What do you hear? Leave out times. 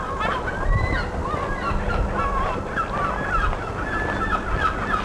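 Geese honking: many short, overlapping calls throughout, fairly faint.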